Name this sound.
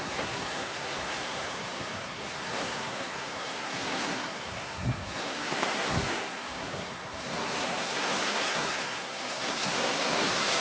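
lake waves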